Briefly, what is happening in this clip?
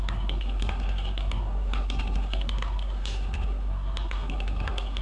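Continuous typing on a Cable Car Designs Prophet 60% custom mechanical keyboard with a half polycarbonate plate, lubed and filmed C3 Banana Split linear switches and GMK Bento R2 ABS keycaps: a steady stream of key clacks over a low hum.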